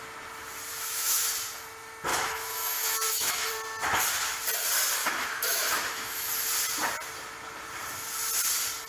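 Olimpia Chiodatrici T30 pallet nailing machine at work: swells of air hiss rise and fall, with sharp knocks every two to three seconds over a steady hum.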